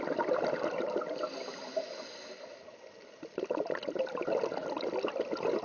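Scuba diver's regulator breathing underwater: a stream of exhaled bubbles crackling and gurgling, then a short high hiss of an inhale as it fades. The bubbles start again abruptly a little past the middle.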